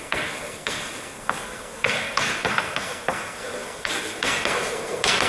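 Chalk writing on a blackboard: sharp, irregular taps as the chalk strikes the board, two or three a second, with a scratchy hiss of the strokes between them and a short echo after each tap.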